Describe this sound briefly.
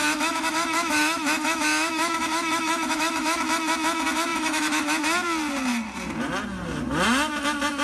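Bosozoku-style customised motorcycles, a Honda CBX among them, with their engines held at high revs under rapid throttle blipping.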